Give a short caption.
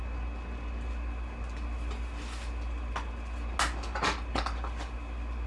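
Hands handling a trading-card box and its loose plastic wrap.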